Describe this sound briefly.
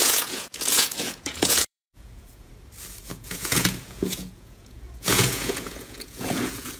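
Slime being squeezed, pressed and stretched by hand, with quick irregular crackling and squelching.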